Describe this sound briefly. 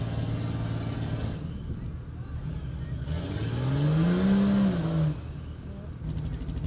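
Off-road vehicle engines: a steady low idle.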